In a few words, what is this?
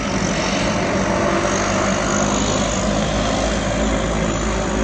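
seaplane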